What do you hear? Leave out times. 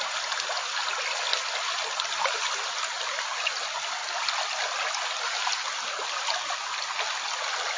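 Shallow rocky stream running over stones: a steady rush and babble of water, sprinkled with small splashes and drips.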